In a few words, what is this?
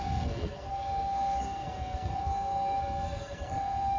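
warning alarm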